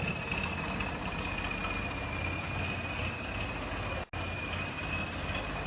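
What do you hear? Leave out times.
Swaraj 855 FE tractor's three-cylinder diesel engine running at low revs while the tractor is manoeuvred slowly.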